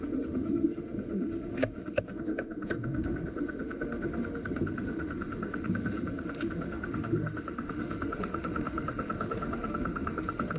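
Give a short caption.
Boat engine heard underwater.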